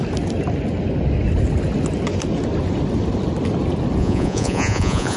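Rushing river water, a steady low rumble, with a few sharp clicks, the loudest about four and a half seconds in.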